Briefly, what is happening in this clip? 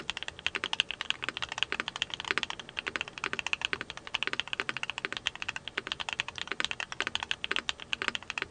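Fast, continuous typing on a mechanical keyboard fitted with hand-lubed Duhuk Lumia Matcha V4 Pro linear switches, which have LY housings and heavy 62.5 g double-stage springs.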